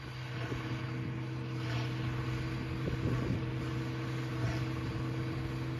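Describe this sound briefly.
International 5488's 466 cubic inch turbocharged six-cylinder diesel running steadily under load while pulling a New Holland BB940 big square baler that is baling straw. A steady engine hum runs throughout.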